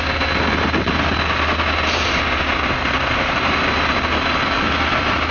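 Pioneer 300's Rotax flat-four engine running steadily, heard inside the cockpit with airflow noise; the left carburettor's main jet is blocked, which costs it cylinders 2 and 4.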